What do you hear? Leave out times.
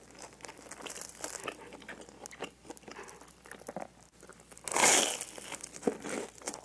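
Close-miked eating of a toasted mozzarella cheese sandwich.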